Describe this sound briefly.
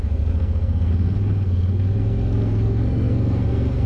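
Side-by-side UTV engine running steadily as the machine drives a rocky dirt trail, a deep even drone.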